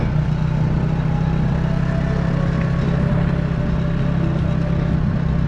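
Steady low engine and road rumble of a moving vehicle, running evenly with no distinct events.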